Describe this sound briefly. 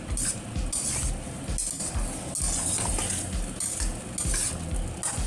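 Shrimp and vegetable stir-fry sizzling in a stainless steel wok as cornstarch is stirred into the sauce.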